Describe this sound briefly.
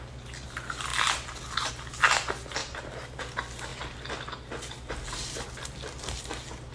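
Close-miked eating: chewing and biting with wet mouth clicks and smacks, the sounds of chicken, rice and raw lettuce eaten by hand.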